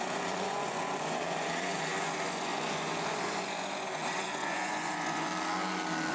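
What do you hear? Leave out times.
Many large radio-controlled aerobatic airplanes hovering nose-up at once, their engines and propellers running together steadily, with many pitches wavering up and down as the throttles are worked to hold the hover.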